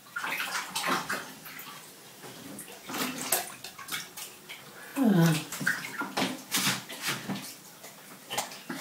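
Water splashing in a bathroom sink as a hand moves through it, in irregular small splashes, with one short falling tone about halfway through.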